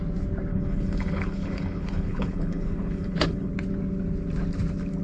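Boat's outboard motor running steadily at low trolling speed, a constant hum, with a few light clicks and one sharper tick about three and a half seconds in.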